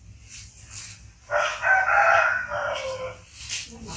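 A rooster crowing once, a single call of about two seconds that starts about one and a half seconds in and falls away at the end.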